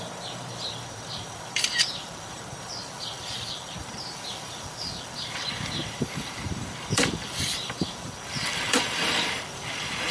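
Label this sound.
camera reel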